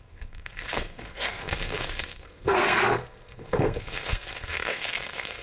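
Clear plastic wrapping crinkling and tearing as a folded paper game map is pulled out of it, in a run of rustles and small crackles, with the loudest rustle about two and a half seconds in.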